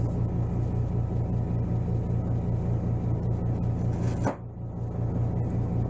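A steady low hum with a regular pulse, under faint taps of a knife slicing lemongrass stalks on a wooden cutting board. One brief louder click comes about four and a half seconds in.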